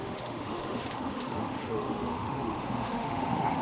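Steady rushing noise on a police body camera's microphone as the officer walks, with a few faint jingling clicks of gear.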